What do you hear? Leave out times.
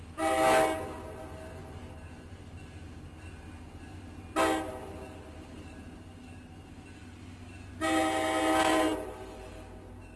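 Air horn of an EMD GP40PH-2 diesel locomotive sounding three blasts as it approaches.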